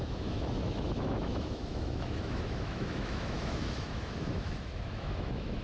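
Strong wind buffeting the microphone over ocean surf breaking and washing against jetty rocks, with the rush of the surf swelling louder about three and a half seconds in.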